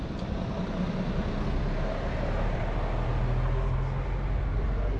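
A coach bus's diesel engine running close by with a low steady drone, over general city traffic noise.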